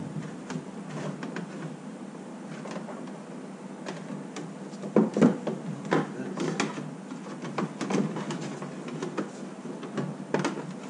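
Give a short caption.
Plastic inner-fender mud shield being pushed, bent and fitted into a UTV's front wheel well: scattered knocks, scrapes and clicks of plastic against the body panels.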